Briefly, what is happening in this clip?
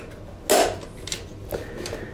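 Light plastic clicks and taps as the battery compartment cover of a handheld radio-control drone transmitter is fitted back on.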